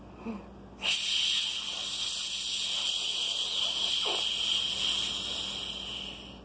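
A long hissing breath blown out through the mouth, letting out a deep breath held in a breathing exercise. It starts about half a second in, holds steady for about five seconds and tapers off near the end.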